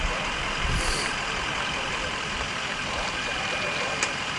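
Tow truck engine running at idle: a steady rumble mixed with street noise, with a short hiss about a second in.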